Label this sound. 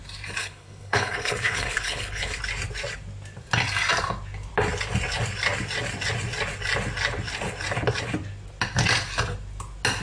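stirring batter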